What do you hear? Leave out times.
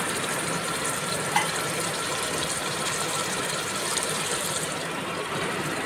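Crab bhuna simmering in a steel pot, its thick sauce bubbling with a steady sizzle.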